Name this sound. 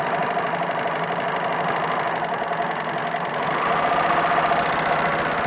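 serger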